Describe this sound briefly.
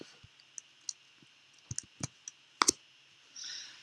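Computer keyboard keys clicking as code is typed.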